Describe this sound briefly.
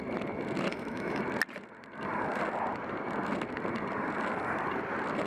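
Steady rolling rumble and hiss of a road bicycle climbing slowly, with wind on the bike-mounted camera's microphone.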